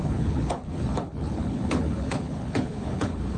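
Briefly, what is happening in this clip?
Meat cleaver chopping yellowfin tuna on a wooden deck: repeated sharp knocks at an uneven pace. A steady low rumble runs underneath.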